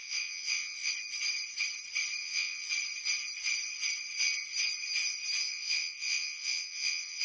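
Sleigh bells shaken in a steady rhythm, about two or three jingles a second.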